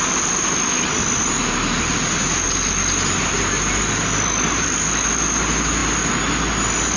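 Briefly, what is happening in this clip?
Steady, high-pitched chorus of insects that pulses slightly, over a low background rumble.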